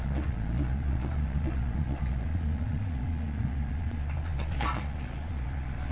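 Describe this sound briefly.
Komatsu PC45 mini excavator's diesel engine running steadily.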